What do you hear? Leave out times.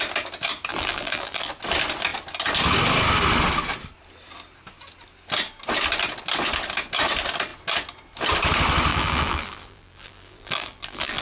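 Small scooter engine on repeated start attempts, sputtering in short irregular bursts.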